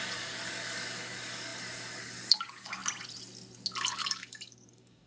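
Water running steadily from a kitchen faucet into a sink, cut off with a sharp click about halfway through; the flow dwindles to a trickle, with a few last splashes and drips fading out.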